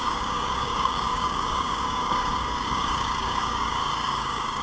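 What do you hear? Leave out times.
ATV engine running steadily while riding along a snowy trail.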